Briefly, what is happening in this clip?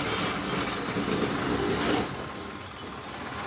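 Alexandria tram cars rolling past close by, steel wheels rumbling and clanking over the rails.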